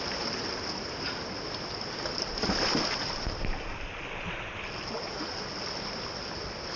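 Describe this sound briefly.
River water rushing around a whitewater kayak as it is paddled downstream, with paddle splashes.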